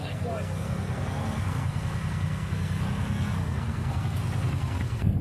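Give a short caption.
Side-by-side UTV engine running with a steady low drone, heard from on board, its pitch shifting a little now and then.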